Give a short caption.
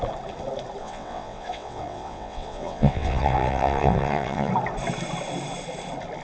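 Scuba diver breathing through a regulator underwater.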